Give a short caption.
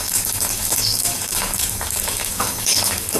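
Oil crackling and popping irregularly under a corn dosa frying on a hot iron dosa tawa.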